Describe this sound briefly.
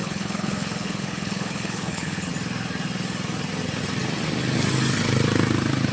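Steady low drone of riding along a road, heard on a mic that moves with the rider.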